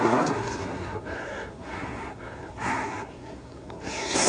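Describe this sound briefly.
Several puffs of breath blowing on hot instant udon noodles.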